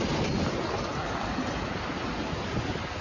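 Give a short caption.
Wind rushing over the microphone of a moving vehicle, with steady road and traffic noise underneath.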